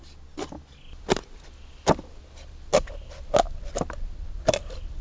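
Cleaver cutting and chopping through a raw duck's carcass on a wooden chopping block: about ten sharp knocks and crunches at uneven intervals, the loudest ones coming roughly once a second from about a second in.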